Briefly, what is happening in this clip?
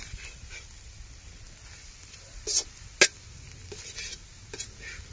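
Metal spatula stirring and scraping egg yolk masala around an iron kadai, with a faint sizzle from the pan.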